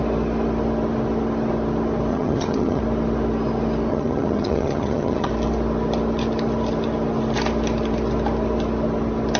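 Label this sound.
spatula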